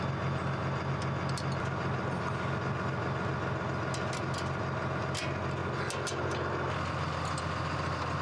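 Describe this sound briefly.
A truck engine idling steadily, with scattered sharp clicks and clinks of chains and a ratchet strap being worked to tie a vehicle down.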